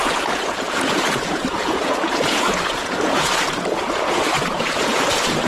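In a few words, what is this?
wading water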